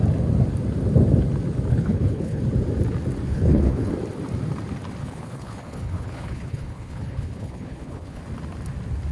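Rolling thunder rumbling in several swells that die away about halfway through, over steady rain.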